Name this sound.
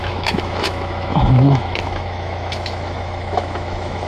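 suitcase wheels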